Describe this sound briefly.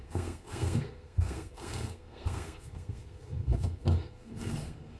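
Hands rolling a piece of yeast dough back and forth under flat palms on a smooth work surface, shaping it into a long rope: irregular rubbing and soft thumps of palms and dough against the board.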